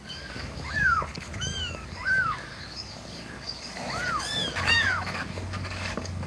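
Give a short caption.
Young kittens mewing.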